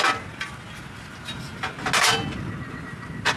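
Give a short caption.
A portable gas camping stove being unpacked and set up on a wooden table: a string of sharp clicks and knocks from its hard carrying case, the stove being set down and a small metal pot placed on the burner.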